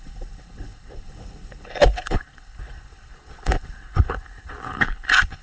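Handling noise from a camera being carried or covered: rubbing and rustling against the mic, with one sharp knock about one and a half seconds in and a few softer knocks and rustles near the end.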